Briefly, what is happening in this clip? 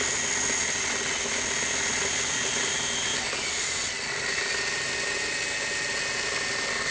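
Small electric motors and plastic gears whirring: a toy helicopter's spinning rotors and the Lego Technic motor gearing that moves it, a steady whine whose pitch slides up and down several times as speeds change.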